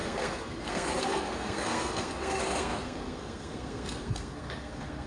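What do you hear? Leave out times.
Simplicity commercial upright vacuum being pushed back and forth over a hard terrazzo floor, rattling and clattering in surges with each of about five strokes.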